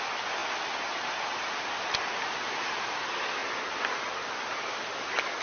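Steady rushing of a waterfall, an even hiss, with three light clicks in the second half.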